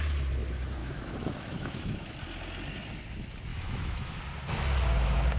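Land Rover 4x4's engine running, with wind noise on the microphone. The engine hum is strongest at the start, eases off, and swells again about four and a half seconds in.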